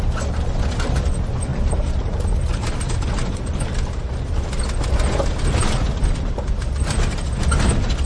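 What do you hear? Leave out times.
Inside the cab of a 1970 Chevrolet 2500 pickup on the move: a steady low drone of engine and road noise, its pitch shifting now and then, with frequent clicks and rattles from the cab and body.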